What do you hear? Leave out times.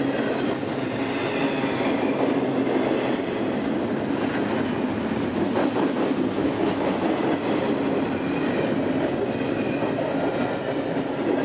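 Double-stack intermodal freight cars rolling past at speed: a steady rumble of steel wheels on rail, with clickety-clack as the wheels cross rail joints.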